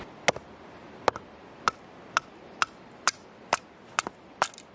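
Wood being chopped into kindling on a stump: a steady run of sharp chopping strikes, about two a second.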